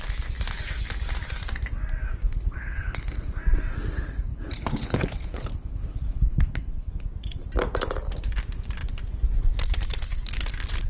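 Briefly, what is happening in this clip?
Aerosol spray paint can hissing in long sprays with short breaks between them.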